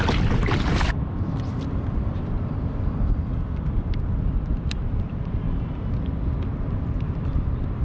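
Kayak paddle strokes splashing in choppy water, with wind on the microphone; this stops abruptly about a second in. After that comes a steady low wind rumble on the microphone with a couple of faint clicks.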